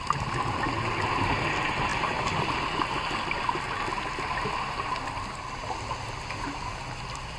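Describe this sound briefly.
Scuba regulator breathing heard underwater.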